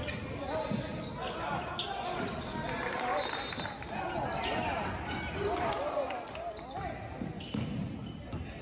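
Basketball bouncing and thudding on a hardwood gym floor during play, with voices of players and onlookers, all ringing in a large gym.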